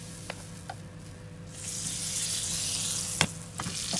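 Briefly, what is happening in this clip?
Pancake batter sizzling in a hot nonstick frying pan.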